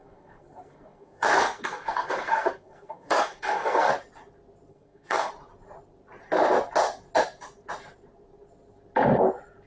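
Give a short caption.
Raw chicken thighs being put into a baking dish.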